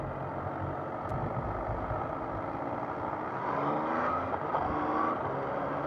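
Motorcycle engine running on the move with steady road noise; about three seconds in its pitch rises as it accelerates, then it holds steady and a little louder.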